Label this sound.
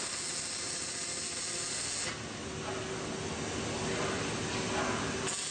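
welding arc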